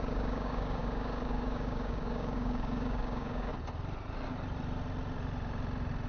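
Motorcycle engine pulling slowly uphill in third gear at low speed, a steady engine note that shifts slightly about three and a half seconds in.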